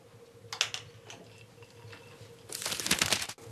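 Paintbrushes clicking and rattling against each other in an easel tray as one is picked out. A few light clicks come about a second in, then a short burst of clatter near the end.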